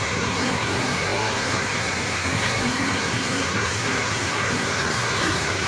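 Corded electric pet clippers running with a steady hum while shaving a long-haired cat's fur.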